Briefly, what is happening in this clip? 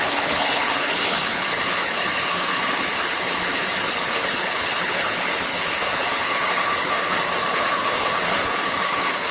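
Handheld hair dryer running steadily, blowing warm air over a wet dachshund's coat, an even rushing noise with a faint steady whine.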